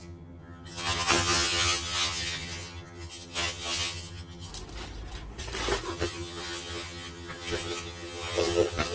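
Clear plastic sleeve crinkling and rustling as a rolled diamond-painting canvas is slid out of it and unrolled, starting about a second in and swelling several times.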